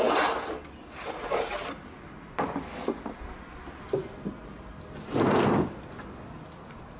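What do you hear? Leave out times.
Wood being worked by hand: several bursts of rubbing and scraping.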